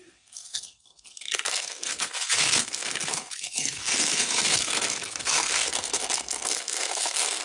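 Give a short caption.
A stir stick scraping round a small paper cup while resin and pigment paste are mixed: a few light taps.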